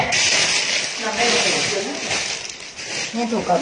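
Rustling and crinkling of clothing and plastic packaging as a knitted sweater is pulled from a pile and handled, with a sharp rustle just after the start. Soft, low speech comes in and out.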